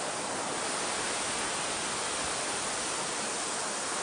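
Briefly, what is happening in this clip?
Atlantic surf breaking and washing up the beach.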